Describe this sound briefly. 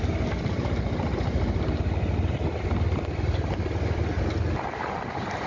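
Motorbike running while being ridden, a steady low rumble with wind buffeting the microphone.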